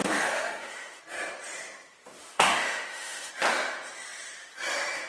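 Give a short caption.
A person doing burpees on an exercise mat over a tile floor.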